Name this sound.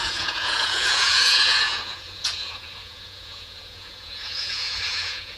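RC car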